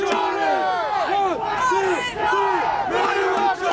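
A large crowd of protesters chanting and calling out together. Many overlapping voices give short cries that rise and fall, one after another, with no clear words.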